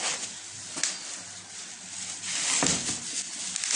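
Bubble wrap crinkling and cardboard rustling as a wrapped pan is handled in its box, with one louder knock about three seconds in.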